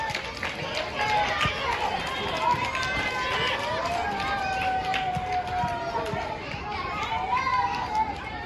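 Distant shouting and calling from young footballers and sideline spectators during play, with one long drawn-out call in the middle.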